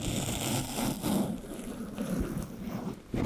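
Close-up scraping of a straight razor through shaving cream on a microphone's foam cover, with a sharp knock near the end.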